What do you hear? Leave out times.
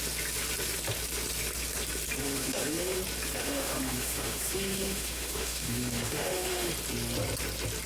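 Eggs with onion and peppers sizzling steadily in an electric skillet. A slotted spatula scrapes and taps the pan as the eggs are stirred and turned, giving many small clicks over the frying.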